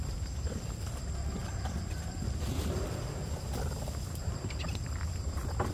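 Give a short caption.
Forest ambience: a steady high-pitched insect drone.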